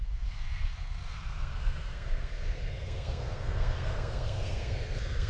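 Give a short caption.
Boeing 787's Rolls-Royce Trent 1000 turbofans at takeoff thrust during the takeoff roll, passing by.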